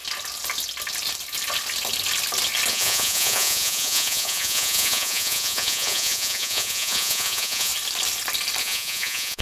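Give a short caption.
Cumin seeds sizzling in hot oil in a non-stick kadhai, the first stage of a tadka, while a wooden spatula stirs them.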